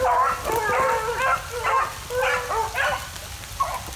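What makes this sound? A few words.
beagle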